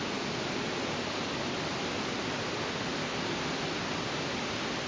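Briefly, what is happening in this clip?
Steady rushing of river water, an even hiss that holds the same level throughout.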